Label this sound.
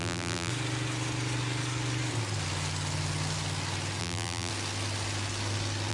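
tractor engine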